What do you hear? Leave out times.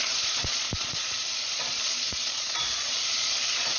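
Chicken pieces with onion, tomato, ginger and green chili searing in a hot stainless steel pot without water, with a steady sizzle.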